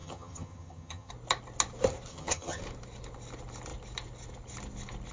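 Small clicks and taps of a hex screwdriver working screws out of an RC buggy's plastic chassis plate, with a few sharper ticks between one and three seconds in, over a low steady hum.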